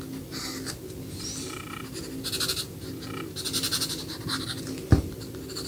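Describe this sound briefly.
Graphite pencil sketching on paper.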